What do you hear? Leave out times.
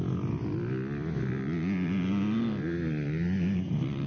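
Motocross dirt bike engines racing, their revs rising and falling unevenly.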